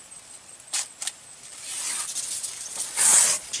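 Large fresh banana leaves being handled and cut, rustling and crackling: two short sharp snaps about a second in, then a louder rustle near the end.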